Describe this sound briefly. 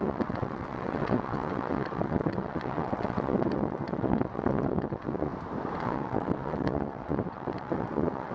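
Wind rushing over a bicycle-mounted camera's microphone while riding, over a steady wash of traffic from the bridge roadway alongside. Frequent small clicks and knocks come through the whole time.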